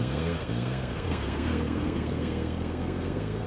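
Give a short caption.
Snowbike engine revving.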